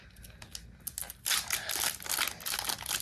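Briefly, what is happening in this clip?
Wrapper of a Panini USA Baseball Stars and Stripes trading card pack crinkling and tearing as it is pulled open by hand.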